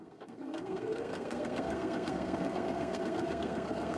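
Viking Jade 20 sewing machine starting up and stitching a decorative heart stitch. Its motor whine rises in pitch over the first second and a half, then runs steady with regular ticks from the needle mechanism.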